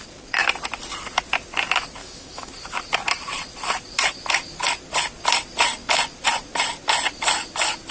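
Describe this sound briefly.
A single sharp click.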